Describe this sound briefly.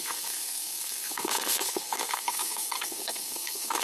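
Beech mushrooms sizzling in hot oil in a stainless steel sauté pan, with a utensil knocking and scraping against the pan as they are stirred.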